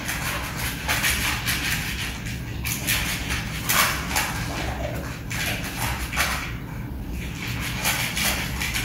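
A dog eating from a bowl, then moving about on a couch cushion: irregular short crunching and clicking sounds over a steady low hum.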